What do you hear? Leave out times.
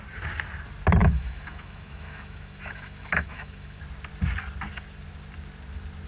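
Knocks and bumps on a fishing kayak's hull as the angler shifts his weight and moves around in it, carried straight to the boat-mounted camera: about six separate knocks.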